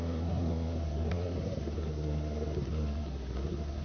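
Kawasaki Ninja ZX-25R's inline-four engine idling steadily, with a short click about a second in.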